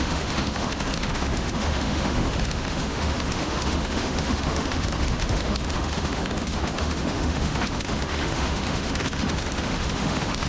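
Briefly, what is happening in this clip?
Steady rushing, splashing water noise from the sprays and wash along the side of a pole-and-line tuna boat, over a low rumble from the boat.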